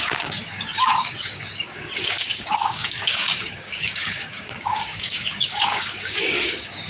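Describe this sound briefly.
Ducklings paddling and dabbling in a shallow muddy puddle: irregular small water splashes and drips.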